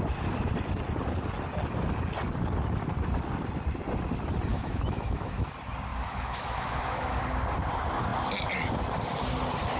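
Wind rumbling on the microphone over road traffic. About five and a half seconds in, the gusty rumble gives way to the steadier hum of a passing vehicle, which slowly grows louder.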